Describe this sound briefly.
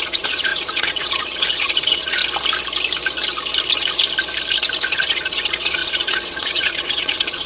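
Aquarium water trickling and dripping steadily: a constant hiss with many small drip-like ticks, as from a tank's filter return or overflow.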